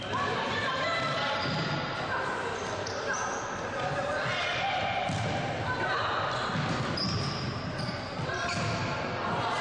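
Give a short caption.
Futsal players' shoes squeaking on a wooden sports-hall floor in many short, high squeaks, mixed with players calling out and the odd kick of the ball, all echoing in a large hall.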